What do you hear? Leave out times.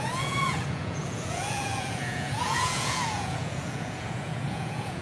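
3-inch FPV micro racer quadcopter's brushless motors and propellers whining in flight. The pitch rises and falls with the throttle, with several quick climbs. A low steady hum runs underneath.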